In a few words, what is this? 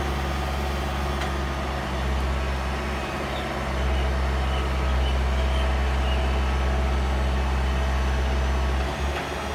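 backhoe loader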